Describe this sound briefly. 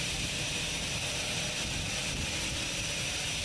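Electric rotary carving handpiece running steadily with a high whine and hiss as its burr grinds detail into a small wooden figurine.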